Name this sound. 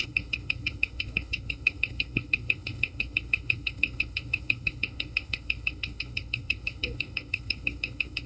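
watch movement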